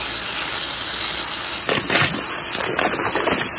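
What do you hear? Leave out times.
High-pressure waterjet cutter running, a loud steady hiss broken by sharp cracks and pops as the jet cuts through a row of candy bars on a board.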